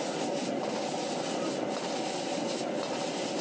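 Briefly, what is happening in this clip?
Rice noodles stir-fried in a wok over a gas burner: the burner's steady rush, with a metal ladle scraping and knocking against the wok.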